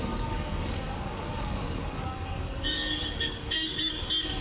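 Steady low rumble of road traffic, with a vehicle horn sounding in a few short toots during the second half.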